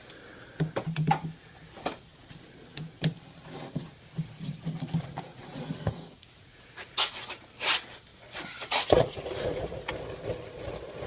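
Light clicks and clanks of steel locking pliers handling a red-hot steel vise part at the heat-treat oven, then, about eight and a half seconds in, a sudden steady rush as the part is quenched in a bucket of automatic transmission fluid and the oil flares up in flames.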